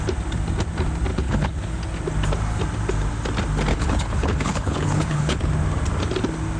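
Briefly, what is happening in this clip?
Mini excavator's diesel engine running steadily under load as the machine works, with frequent knocks and clatters of broken deck boards being grabbed and dropped by the bucket.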